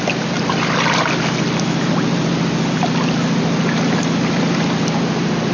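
Steady low hum, with faint water splashes from a kayak paddle.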